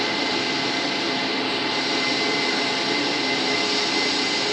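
Steady, even hiss with a faint constant hum underneath: workshop background noise, with no distinct event.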